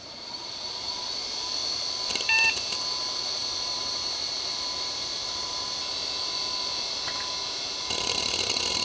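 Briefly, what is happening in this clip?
IBM Travelstar DVAA-2810 2.5-inch hard drive (three platters, six heads).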